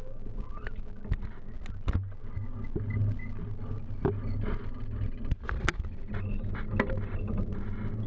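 A bicycle riding over a city street, heard from a handlebar-mounted camera: a steady low rumble with many sharp rattles and knocks as the bike goes over bumps.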